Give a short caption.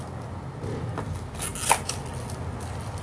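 Plastic shrink-wrap being peeled and torn off a small cardboard box.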